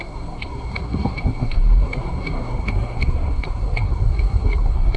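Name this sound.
turn signal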